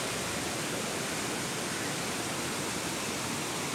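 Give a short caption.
Rain-swollen floodwater surging beneath a bridge: a steady, loud rush of churning water.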